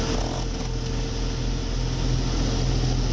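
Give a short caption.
Jeep Cherokee XJ's 4.0-litre straight-six engine running at low revs while the Jeep climbs a rock.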